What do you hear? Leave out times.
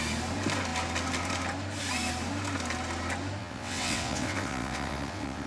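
Rottne H20 forestry harvester processing a tree.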